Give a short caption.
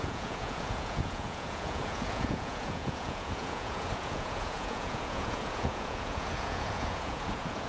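Wind buffeting the microphone in uneven low gusts over a steady rush of glacial meltwater.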